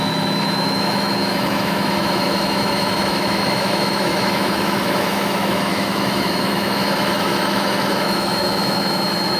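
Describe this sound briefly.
Light clinks and taps of glass and utensils as chocolate is scraped from a glass jug into a glass bowl.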